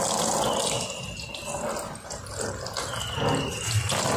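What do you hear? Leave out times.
Liquid poured from a plastic bottle over an embossed silver ornament, splashing and trickling into a plastic tub of water in a few separate pours, with a couple of sharp knocks.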